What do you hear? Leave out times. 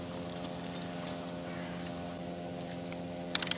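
A steady, unchanging engine hum, in the manner of a boat motor running on the river.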